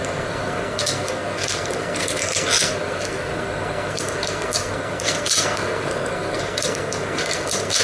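Dry onion skin crackling and a small paring knife snipping as an onion is peeled by hand: a dozen or so short, crisp crackles and snips, the loudest about two and a half and five seconds in. A steady faint hum runs underneath.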